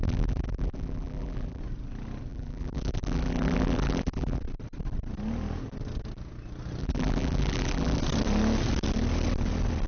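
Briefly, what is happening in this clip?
Quad bike (ATV) engine running and revving up and down over and over while riding rough ground, under a heavy, loud low rumble on the microphone. The sound is overloaded and dense.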